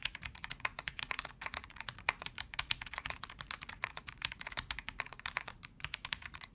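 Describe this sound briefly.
Continuous fast typing on a FEKER Alice 80 gasket-mount ergonomic mechanical keyboard with Gateron G Pro 2.0 Yellow linear switches, a flexible PC plate and thick silicone dampening inside the case. The keystrokes sound muted, with no rattle, and pause briefly a few times.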